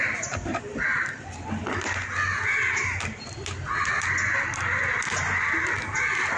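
Crows cawing repeatedly, harsh calls coming in short runs, with a longer run of cawing about two-thirds of the way in. Between them come a few sharp clicks and crackles as hands tease apart the coco-peat-bound roots of a Moses-in-the-cradle plant.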